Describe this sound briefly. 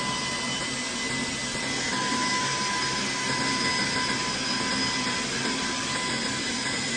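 Steady fan noise of a fume extractor drawing air over a soldering bench, with a thin steady whine.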